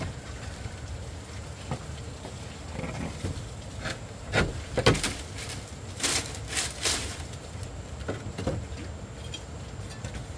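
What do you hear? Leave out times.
Irregular knocks and taps with a few short scrapes.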